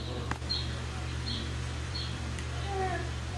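Poodles whining softly at a glass door, a string of short high whines with a longer falling whine about two and a half seconds in.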